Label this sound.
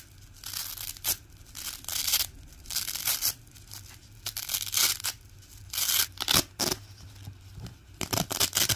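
velcro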